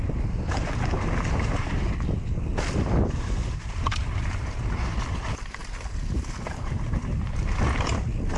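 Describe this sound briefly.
Wind rumbling on the microphone of a mountain bike moving fast down a dirt trail, with tyres rolling over the dirt. Sharp clicks and rattles from the bike over bumps break through several times.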